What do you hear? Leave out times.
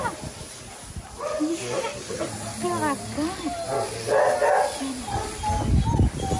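Dogs barking and whining.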